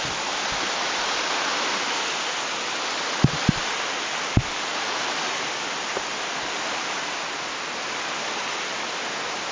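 Steady rush of a cascading stream, with a few short low thumps near the start and around three and a half to four and a half seconds in.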